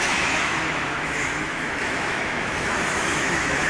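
Steady hiss of hockey skates carving and scraping the ice during live play, over general ice-rink noise.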